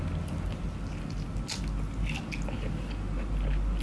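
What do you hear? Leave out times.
Chewing and mouth sounds of someone eating a deep-fried boiled egg in sambal, which she calls very juicy.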